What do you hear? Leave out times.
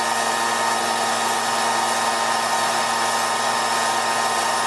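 Sandblast gun in a blast cabinet blasting rust off an axe head: a steady hiss of compressed air and abrasive over a steady hum with a few held tones. The level drops and rises slightly a few times.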